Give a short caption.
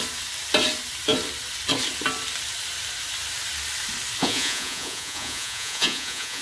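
Shredded mackerel tuna and chillies sizzling in a metal wok, with a metal spatula stirring and scraping against the pan in irregular strokes, while the little water added cooks off.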